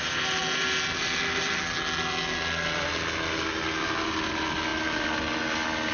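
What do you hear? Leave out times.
Paramotor engine and propeller running steadily.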